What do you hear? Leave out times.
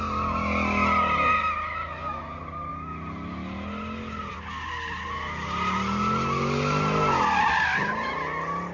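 A car doing donuts: the tyres squeal continuously in a high, wavering screech, while the engine revs rise and fall in a repeating cycle as the car spins round.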